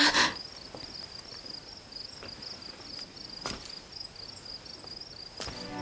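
Crickets chirping in a steady, pulsed high trill. A brief loud swish of noise comes at the very start, and two faint clicks follow later.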